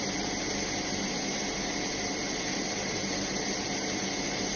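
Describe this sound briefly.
Steady room noise: an even hiss with a constant machine-like hum, as from a fan or air conditioner running, unchanging throughout with no distinct events.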